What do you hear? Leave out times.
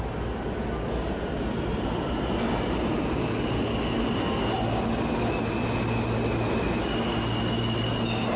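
Alstom R160A-1 subway train pulling into an underground station and braking to a stop. Wheels run on the rails under a steady low hum.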